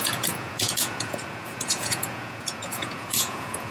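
Tarot cards being shuffled and handled: a few sharp, irregular card clicks and snaps, the loudest about three and a half seconds in.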